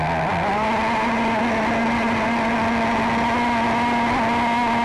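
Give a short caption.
OS 21-RXM .21 nitro glow engine of an RC model power boat running at high revs with a steady high pitch.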